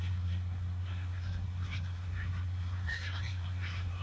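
Pitch-side ambience at a soccer match: faint, scattered voices calling out on the field over a steady low hum.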